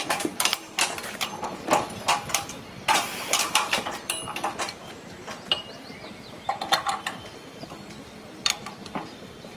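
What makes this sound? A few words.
miniature train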